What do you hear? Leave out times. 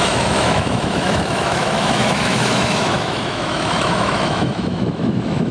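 Pair of Class 37 diesel locomotives with English Electric V12 engines working as they pull a flask train away, their engine noise carrying a steady high whistle.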